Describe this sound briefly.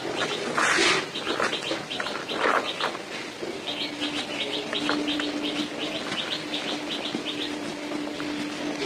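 Dry cement lumps and powder being crumbled and rubbed between hands in a plastic tub.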